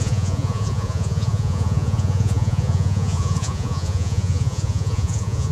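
A steady low engine rumble with a fast, even pulse, like a small motor running nearby, and faint scattered ticks over it.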